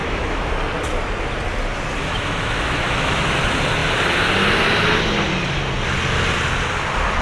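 Airbus A320-214's CFM56-5B turbofan engines running at taxi power as the airliner rolls slowly onto the runway: a steady rushing whine that swells a little about halfway through.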